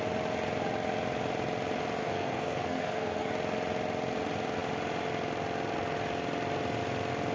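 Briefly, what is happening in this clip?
Steady mechanical hum of a running motor, holding a few steady tones without change.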